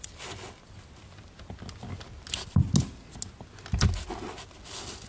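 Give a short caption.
Small plastic clicks and scrapes as a small flat screwdriver pries the plastic assembly lock out of a car's wiring connector.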